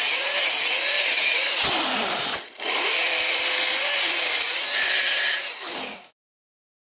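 Angle grinder cutting through a steel exhaust pipe: a loud hiss of the disc on metal over a motor whine that wavers under load. It pauses briefly a little under two and a half seconds in, runs again, and cuts off suddenly about five and a half seconds in.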